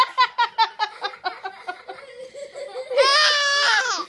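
Baby laughing in a quick run of pulses, about five a second, then a long high-pitched squeal about three seconds in that falls away at its end.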